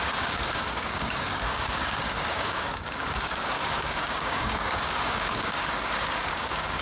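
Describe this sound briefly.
Model passenger train running along sectional track with roadbed: the steady rolling rattle of its wheels on the rails and its motor.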